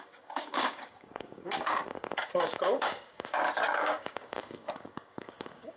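A screwdriver prying the plastic top cover off a Philips HD92xx airfryer: a run of short, sharp plastic clicks and scrapes as the cover's clips come loose.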